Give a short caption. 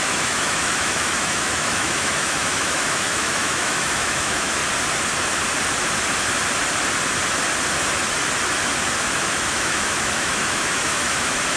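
Steady, even rush of the water curtains falling down the walls of the World Trade Center North Tower reflecting pool into its basin.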